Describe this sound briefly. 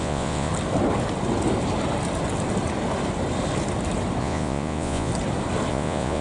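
Steady wind noise on the microphone with water washing against the quay wall, loudest in the low range.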